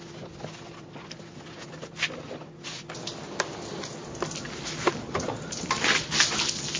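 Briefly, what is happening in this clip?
Water splashing and dripping as a steel lawnmower deck is washed from a bucket.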